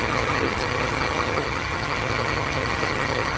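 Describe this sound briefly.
Crab boat's inboard engine running steadily at low speed with a constant low rumble and hum.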